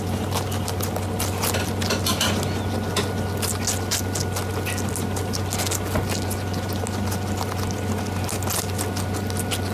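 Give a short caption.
Two guinea pigs chewing watermelon: many soft, irregular wet crunches and clicks, over a low steady hum.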